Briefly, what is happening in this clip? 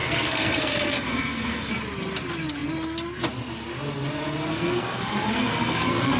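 Motor of a small passenger vehicle running as it drives along a road, its whine rising and falling in pitch with speed over road rumble.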